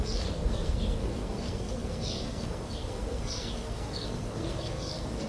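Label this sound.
birds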